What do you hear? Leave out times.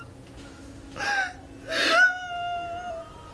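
A young woman crying.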